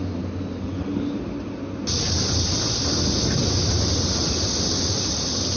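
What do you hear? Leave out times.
A cicada chorus droning steadily at a high pitch.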